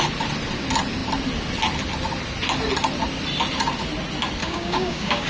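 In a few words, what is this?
wrench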